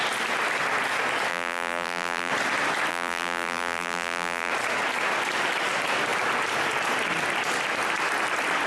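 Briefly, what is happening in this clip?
Audience applauding, a dense and steady clapping that never lets up.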